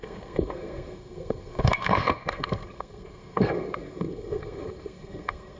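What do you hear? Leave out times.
Handling noise in a boat as a pike is held over the side.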